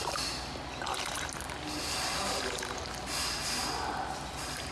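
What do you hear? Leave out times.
Liquid pouring from the spout of a self-serve breakfast drink dispenser into a cup, in several short runs.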